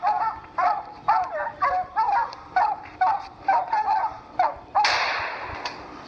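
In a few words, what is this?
dog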